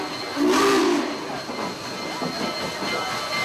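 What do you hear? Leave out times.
Union Pacific 844's steam whistle giving two short blasts.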